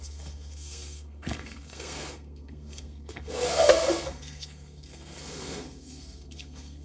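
Metal transmission parts of a Ford 4R100, its planetary gearset and clutch drums, rubbing and scraping as gloved hands handle and turn them on a steel workbench, with a louder scrape about three and a half seconds in.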